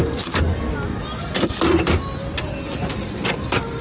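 Bubble tea cup sealing machine running a sealing cycle: sharp mechanical clacks and knocks in three clusters as the tray is slid in and the press comes down to seal the plastic film over the cup.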